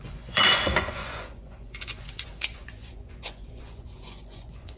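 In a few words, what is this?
vegetable peeler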